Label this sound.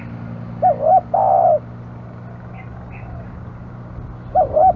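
dove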